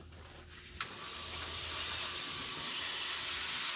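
Hose watering wand spraying water, a steady hiss that starts about a second in and cuts off abruptly near the end.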